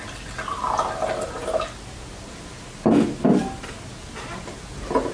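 Warm water poured from a glass jug into a drinking glass, followed by two sharp knocks as the jug is set down on the desk. A lighter tap near the end.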